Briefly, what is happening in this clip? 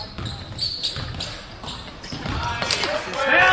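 Basketball being dribbled on a hardwood gym floor.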